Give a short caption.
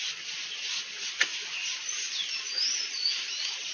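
Paintbrush scrubbing varnish onto a rough mortar surface, heard as a string of short scratchy strokes.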